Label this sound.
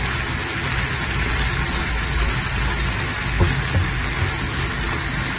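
frying pan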